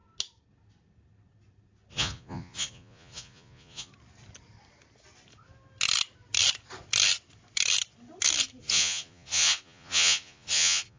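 Socket ratchet wrench turning a bolt on an outboard engine's head: a few scattered clicks, then from about halfway a regular run of about ten short ratcheting buzzes, roughly two a second, as the handle is swung back and forth.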